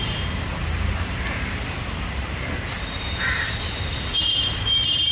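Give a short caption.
Birds calling: short high chirps and several high squealing calls.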